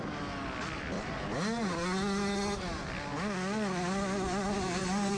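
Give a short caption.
Yamaha YZ125 single-cylinder two-stroke motocross engine run hard on the throttle, heard from on the bike. Its pitch climbs and falls constantly through gear changes and corners, with sharp drops and quick recoveries several times.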